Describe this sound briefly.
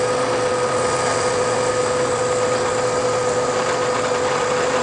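Milling machine running an end mill that spot-faces pockets into a cast aluminium base: a steady machine hum with a constant tone under the noise of the cutter in the metal.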